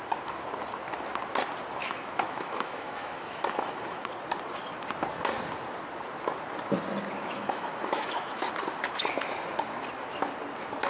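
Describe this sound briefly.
Tennis balls striking racquets and bouncing on the court.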